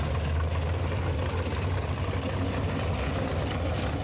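Hot rod pulling tractor engine running at a steady speed, a loud, even low engine note with no revving.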